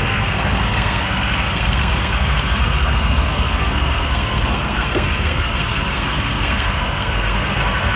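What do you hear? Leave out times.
Ford 6.0 Powerstroke V8 turbo diesel idling steadily.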